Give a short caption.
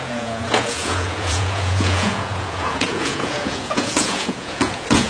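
Two grapplers rolling on a mat: irregular scuffs, sharp slaps and knocks of bodies and hands against the mat.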